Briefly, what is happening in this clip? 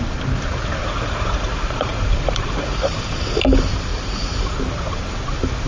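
Underwater ambience through a GoPro's housing.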